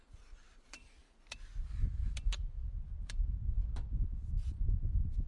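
Telescoping ladder clicking and knocking as its sections are extended and set against a rooftop tent, a series of sharp clicks. From about one and a half seconds in, a loud, uneven low rumble sits underneath.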